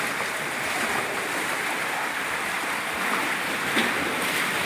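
Rough sea surf surging and breaking against rocks and the pier's pilings: a steady rushing wash of water slapping hard below. There is one brief knock about four seconds in.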